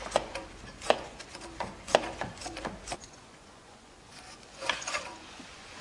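Irregular clicks and knocks of a hand tool on metal as a bolt on a diesel engine's intake manifold is worked loose.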